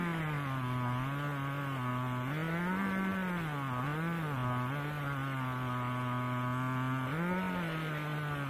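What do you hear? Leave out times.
Two-stroke chainsaw ripping lengthwise through a log in a homemade chainsaw-mill guide frame. The engine runs at full cutting speed, its pitch repeatedly rising and dipping several times as the load on the chain changes.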